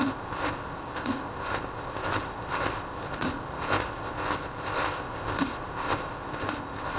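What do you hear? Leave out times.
Walking steps jolting a body-worn camera.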